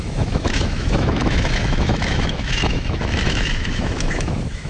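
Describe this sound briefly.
Wind buffeting the camera microphone while a Transition TR500 downhill mountain bike runs fast down a dirt trail, tyres rolling over dirt and gravel. Frequent short knocks and rattles come through as the bike hits bumps.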